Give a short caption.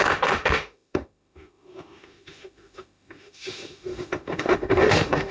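Plastic clicks and clacks of a 3D-printed pinball drop target bank as its four targets are knocked down and reset up. The clicks come in three groups.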